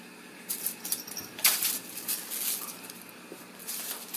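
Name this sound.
cat toy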